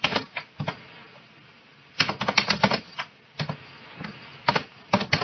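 Typing on a computer keyboard: irregular single keystrokes, with a quick run of keystrokes about two seconds in.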